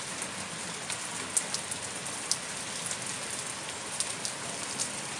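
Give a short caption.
Steady rain falling: an even hiss with scattered sharper ticks of single drops striking close by.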